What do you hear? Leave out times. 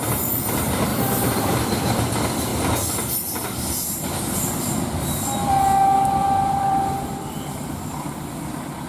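Freight train passing.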